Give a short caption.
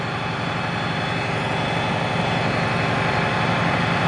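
Boom truck's engine running steadily, powering its hydraulic knuckle-boom crane as it lifts a load of roofing shingles.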